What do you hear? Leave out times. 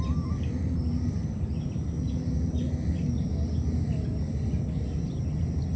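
Outdoor wetland ambience.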